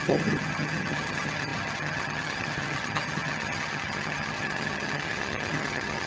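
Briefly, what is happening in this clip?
Engine of the boat-moving rig (hydraulic boat trailer and its tractor) idling steadily.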